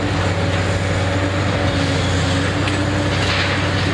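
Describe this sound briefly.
A large engine running steadily, a low even drone with a slightly wavering pitch.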